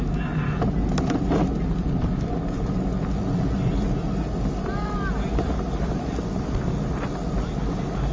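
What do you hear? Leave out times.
Wind buffeting the microphone of a camera mounted on a road bike's handlebar, building quickly as the bike pulls away and picks up speed.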